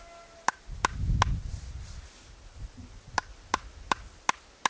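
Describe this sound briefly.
Wooden mallet knocking on a tool set into the top of a log to split it.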